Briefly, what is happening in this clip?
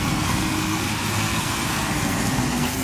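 Hino TI six-wheel dump truck's turbocharged diesel engine pulling uphill as it approaches and passes.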